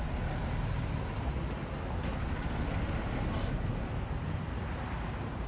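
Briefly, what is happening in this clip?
Street traffic: road vehicles running by.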